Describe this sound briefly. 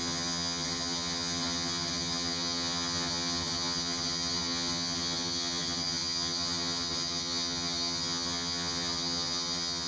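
Engine of a portable manual push band sawmill running steadily as the band blade cuts through a red cedar log.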